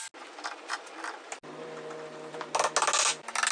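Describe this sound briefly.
Wooden Domino tenons being handled and pushed into their mortises: light clicks.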